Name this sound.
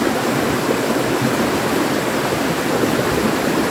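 running water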